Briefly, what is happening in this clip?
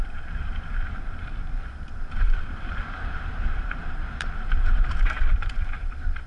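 Wind rushing over a helmet-mounted camera's microphone as a mountain bike descends a rough dirt singletrack, with the tyres and bike rattling over the ground and a few sharp knocks from bumps.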